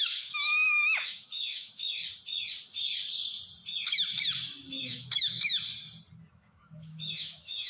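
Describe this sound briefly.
Rose-ringed parakeet chattering in bursts of rapid, high chirps and squawks, with short pauses between the bursts.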